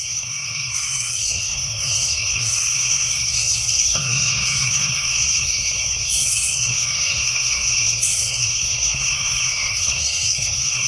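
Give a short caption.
Night-time nature chorus of insects trilling in a steady high drone.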